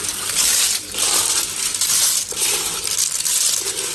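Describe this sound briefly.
Ghonghi water snails in their shells tipped into a metal wok and stirred with a spatula.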